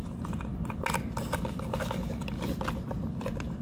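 Handling noises from an M50 protective mask as its rubber nose cup and plastic air deflector are pulled back: small clicks and rubbing, with one sharp click about a second in, over a steady low hum.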